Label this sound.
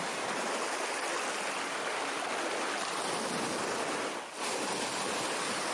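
waves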